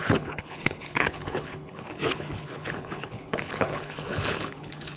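Packaging being handled as a diamond-painting kit is unpacked: irregular crinkling and rustling of plastic wrap and cardboard, with scattered small clicks and taps.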